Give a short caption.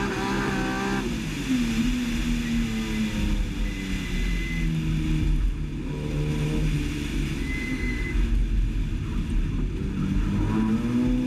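BMW S50B32 3.2-litre straight-six in an E30 race car revving hard under acceleration.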